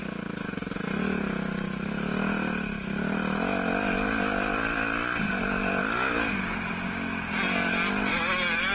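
Dirt bike engine heard close up from the bike, revving up and down as it rides a climbing hill trail. Its pitch rises and falls several times, with sharper bursts of revs about two-thirds of the way in and again near the end.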